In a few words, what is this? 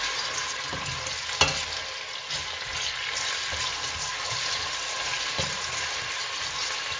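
frying onions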